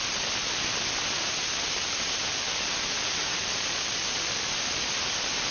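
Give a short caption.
Steady, loud, high-pitched hiss of air rushing past a camera mounted under an aircraft's wing in flight.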